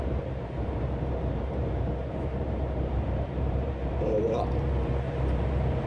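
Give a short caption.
Cab interior of a MAN TGX 500 hp lorry cruising: a steady low drone from its diesel engine and road noise.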